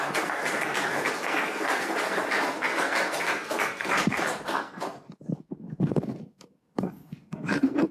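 Audience applauding for about five seconds, then dying away into a few scattered knocks and handling sounds.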